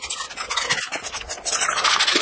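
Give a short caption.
Hand sprayer spraying lukewarm water onto an engine block to rinse off degreaser.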